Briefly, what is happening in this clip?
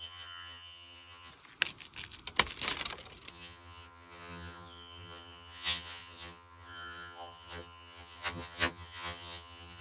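Dry bamboo leaves and twigs crunching and snapping in sharp, irregular crackles as someone pushes through a dry, burnt bamboo clump.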